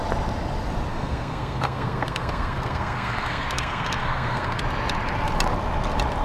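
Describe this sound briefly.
Road bike riding on a wet road.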